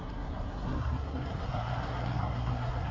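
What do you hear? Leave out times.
Diesel engine of a Tadano TG500M truck crane running steadily as the crane drives slowly across gravel.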